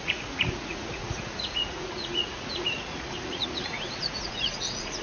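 Small birds chirping faintly, scattered short high notes and a few down-slurred whistles, turning into a quicker twittering run near the end.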